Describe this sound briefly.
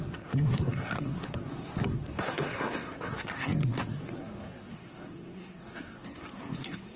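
Microphone and podium handling noise: a scattered series of sharp knocks and rustles as a handheld microphone and papers are handled, with faint murmuring in the room.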